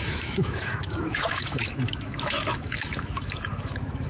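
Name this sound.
water splashing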